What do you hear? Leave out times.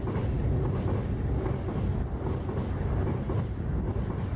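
A train passing close by on the neighbouring track, its wheels rushing and clattering over the rail joints.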